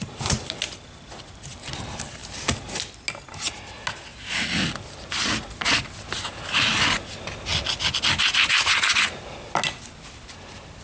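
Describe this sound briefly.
Plaster casting mold being handled and opened on a wooden workbench: scattered knocks and clicks, rubbing and scraping of plaster on wood and plaster.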